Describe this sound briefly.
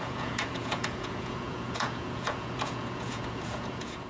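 Scattered light metallic clicks of a small hand screwdriver turning stainless steel screws into an aluminium door sill plate, over a faint steady hum.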